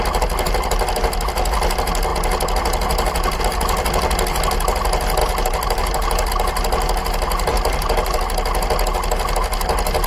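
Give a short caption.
Dragster engine idling steadily and loudly, picked up close by a camera mounted on the car.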